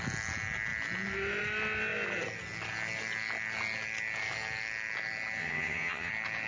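A cow moos once, about half a second in, for about a second and a half, over a steady high-pitched buzzing drone.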